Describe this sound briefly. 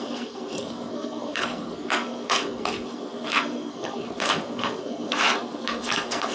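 Close-miked eating.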